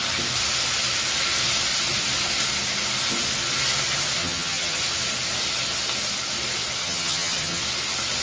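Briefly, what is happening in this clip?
Chopped onion, tomato and green chillies sizzling steadily in a non-stick kadai, stirred now and then with a silicone spatula.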